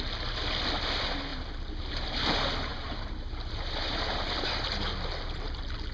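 Water rushing past the bow of a moving boat over a steady low rumble, with a brief louder swell of splashing about two seconds in.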